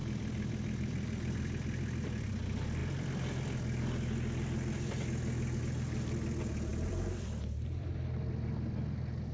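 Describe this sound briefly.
4WD vehicle engine running steadily at low revs.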